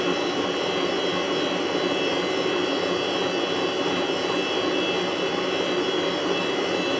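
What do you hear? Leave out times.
Steady whir of a fan-type electric motor running continuously, with a constant hum under an even rushing noise.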